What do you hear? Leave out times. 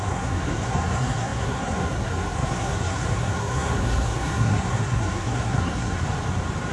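Steady drone of machinery, a low rumble with several constant humming tones.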